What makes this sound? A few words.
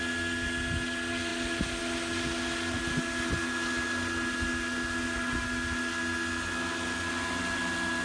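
model helicopter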